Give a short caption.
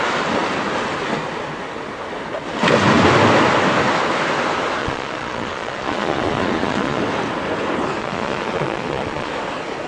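Small sea waves washing on a beach, with wind buffeting the microphone.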